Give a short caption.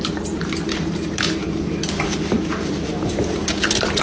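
Dogs' claws clicking and tapping on a tiled kitchen floor.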